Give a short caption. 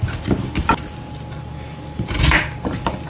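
Kitchen knife cutting daikon radish into cubes on a plastic cutting board: a few scattered knocks of the blade on the board.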